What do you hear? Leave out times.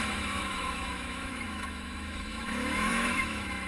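ATV engine running under changing throttle as it rides a trail, its pitch rising and falling over and over.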